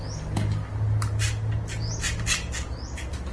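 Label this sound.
bird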